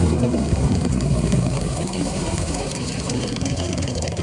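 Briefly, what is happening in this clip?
1986 Chevy C-10 pickup engine idling steadily through its exhaust after a cold start.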